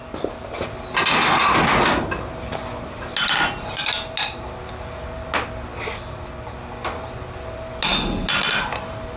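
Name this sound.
hammer and anvil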